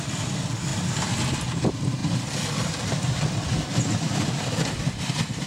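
Ford 9N tractor running steadily while pushing snow with a front blade, with the rough scraping and crunching of snow building up along the blade.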